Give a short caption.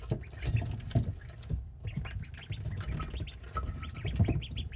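Eleven-day-old ducklings peeping in quick, high runs of calls, with scattered clicks as they drink and feed at the dishes.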